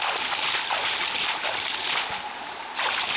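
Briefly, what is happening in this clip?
Shallow muddy pool water trickling and splashing.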